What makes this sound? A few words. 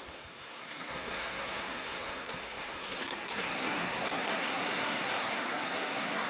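waves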